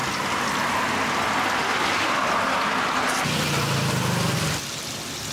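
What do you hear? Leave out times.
Flour-coated chicken deep-frying in a pot of hot oil, sizzling and bubbling steadily.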